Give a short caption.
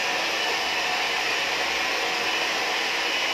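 Hair dryer running steadily: a constant, even rushing hiss.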